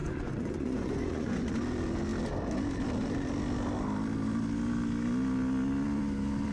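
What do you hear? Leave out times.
Dirt bike engine being ridden over rough single track, its pitch rising and falling as the throttle is opened and closed, over a constant rumble.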